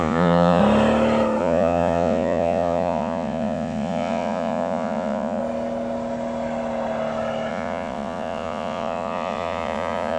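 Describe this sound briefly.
Engine of an off-road 4x4 SUV on large off-road tyres driving through deep snow, held at steady revs.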